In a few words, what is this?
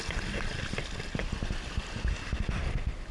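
water splashing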